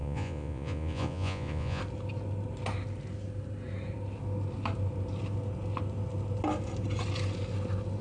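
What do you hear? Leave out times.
A slice of meat frying in hot oil in a non-stick pan, with scattered pops and crackles over a steady low hum.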